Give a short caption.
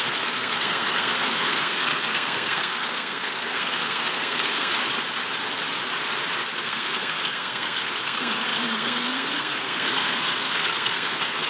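Heavy rain pouring down steadily onto pavement and ground in a thunderstorm downpour.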